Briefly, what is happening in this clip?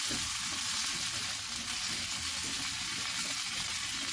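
Diced potatoes and sliced red onion sizzling as they fry in a wok, with a spatula stirring them and ticking against the pan.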